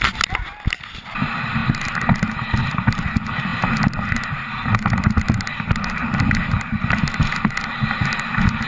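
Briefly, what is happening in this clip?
Dog sled moving over a packed snow trail: a steady scraping hiss of the runners, with frequent knocks and rattles from the sled frame under the mounted camera and a low rumble underneath.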